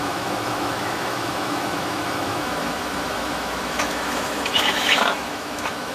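Steady fan-like rushing background noise, with a short click about four seconds in and a brief crackling hiss about five seconds in.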